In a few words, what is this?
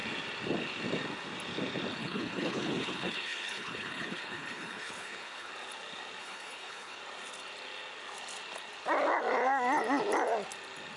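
dog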